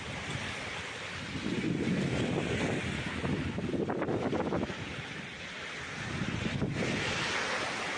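Small waves breaking and washing up onto a sandy shore, with wind buffeting the microphone in gusts that swell twice.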